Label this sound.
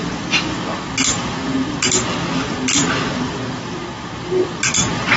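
computer mouse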